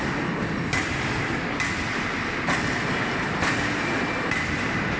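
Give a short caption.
5-ton hydraulic open-die forging hammer working a red-hot billet.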